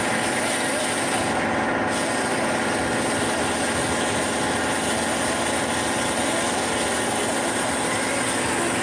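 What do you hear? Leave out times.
Ford F-150 pickup truck engine idling steadily.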